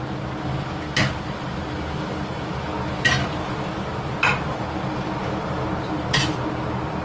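Four short, sharp clinks of kitchenware knocking together, spaced irregularly, the third the loudest, over a steady low hum.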